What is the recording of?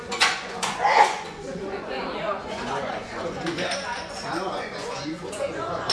Soundscapes > Urban
Early Morning in a Milan Café